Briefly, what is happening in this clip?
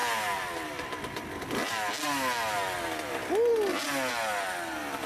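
Dirt bike engine revved over and over in quick throttle blips, each rev falling back off.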